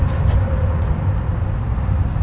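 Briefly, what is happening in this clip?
Steady low rumble of outdoor background noise, with a few faint light clicks.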